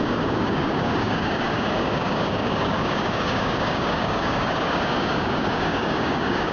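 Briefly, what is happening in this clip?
Ocean surf breaking and washing up a sandy beach: a steady, even rush of white water with no separate crashes standing out.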